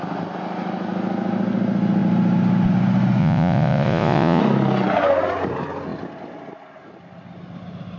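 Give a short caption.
Scania T530 V8 truck with open exhaust flaps driving past.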